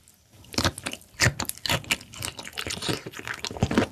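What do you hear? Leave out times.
Close-miked chewing of raw shrimp, a dense run of wet clicks and smacks that goes on throughout.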